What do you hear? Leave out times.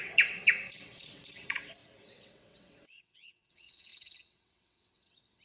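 Songbird singing.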